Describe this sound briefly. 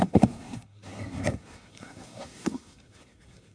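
Hard plastic trim panel under the dashboard being handled and pulled down by hand.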